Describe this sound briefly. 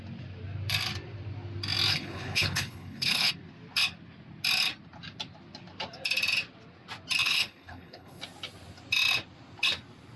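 Diesel fuel-injector nozzle being pop-tested on a hand tester.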